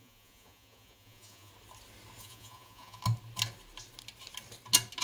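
A few sharp metallic clicks and knocks as a metal tube shield can is worked loose and pulled off an ECC81 oscillator valve in an old receiver chassis. The loudest click comes about three seconds in, and another about five seconds in.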